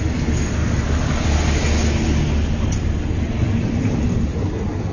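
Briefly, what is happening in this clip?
Passenger train coaches rolling slowly past, a low rumble of wheels on rail.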